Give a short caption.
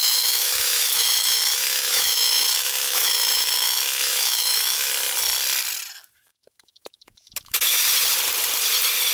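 Musashi WE-700 corded electric weeding vibrator running with its vibrating tines worked into the soil to loosen weed roots, a loud buzzing whose pitch wavers as the load changes.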